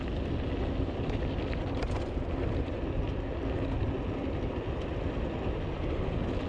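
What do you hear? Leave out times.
Cronus Holts 610 mountain bike riding over rough ground, heard through a chest-mounted GoPro: steady wind rumble on the microphone mixed with tyre and frame rattle, and a few sharp clicks.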